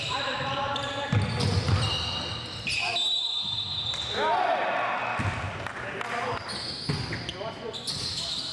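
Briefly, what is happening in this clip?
A basketball being dribbled on a hardwood gym floor, with players' voices echoing through the large hall.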